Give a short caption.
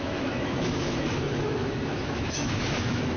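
Double-stack intermodal well cars of a freight train rolling past: a steady rumble of steel wheels on rail.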